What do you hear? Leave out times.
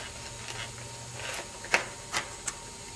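Light, irregular clicks and taps of small plastic Lego parts being handled and pressed on a model garbage truck's hopper and cart tipper.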